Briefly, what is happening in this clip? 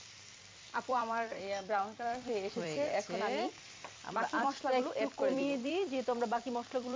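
Sliced onions frying in mustard oil in a nonstick pan, sizzling as a wooden spatula stirs them.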